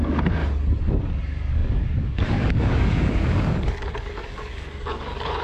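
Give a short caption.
Wind rumbling on a helmet-mounted action camera as a mountain bike rolls down a wooden plank roll-in, tyres clattering over the slats.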